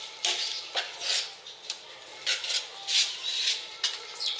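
Trowel scraping mortar from a bucket and spreading it across the back of a wall tile: a run of short gritty scrapes with a few sharp clicks of the blade.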